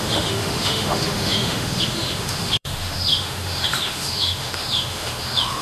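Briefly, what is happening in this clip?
Chickens peeping.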